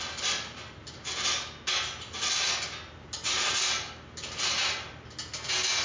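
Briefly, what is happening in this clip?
Irregular metallic clanks and knocks, some ringing briefly, from parts being handled and fitted on a locomotive truck's frame and journal boxes.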